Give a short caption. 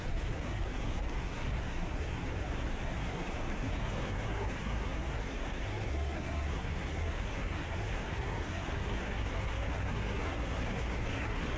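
Torrential typhoon rain pouring steadily, with a low rumble of wind underneath.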